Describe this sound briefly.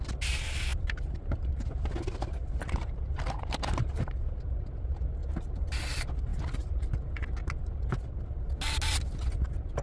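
Hand work on an RC car chassis: a scatter of short scrapes, rustles and clicks from parts and small tools being handled, over a steady low hum.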